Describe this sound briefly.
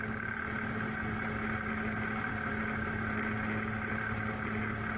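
Engine and propeller of an Avian Adventurer homebuilt light aircraft running steadily in flight, heard through a camera mounted on the outside of the airframe: a constant drone with a low hum and a higher whine over a rush of noise.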